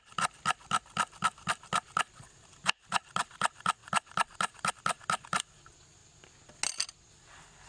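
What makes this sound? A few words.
knife chopping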